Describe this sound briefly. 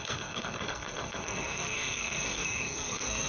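Dickie Toys City Liner toy tram rolling along plastic toy track: a steady light mechanical whir with sharp clicks here and there.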